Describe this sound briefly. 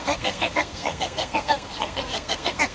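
Waterbird nestlings in a stick nest calling without pause.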